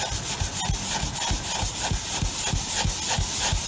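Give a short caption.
Foam blending brush rubbed in repeated circular strokes over card stock, inking around a paper mask.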